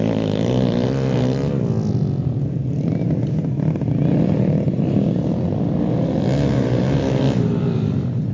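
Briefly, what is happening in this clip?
Several small underbone motorcycle engines racing on a dirt track, overlapping. Each keeps revving up and dropping back in pitch as the riders accelerate and back off.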